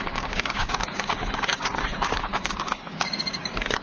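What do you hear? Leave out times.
Crinkling and rustling of a plastic instant-rice pouch being handled.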